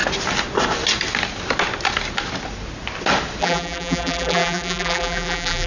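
Scattered light clicks, knocks and rustles of objects being handled and set in place, with two sharper knocks a little after the middle.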